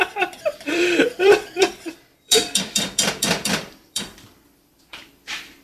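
A man laughing and coughing in short bursts, with a quick run of breathy pulses partway through.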